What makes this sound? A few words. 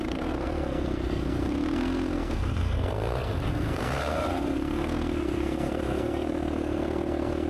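motorcycle engine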